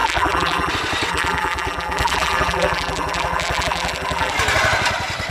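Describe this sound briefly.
A small ATV engine running and revving up and down over and over, with short sharp bursts of noise scattered throughout.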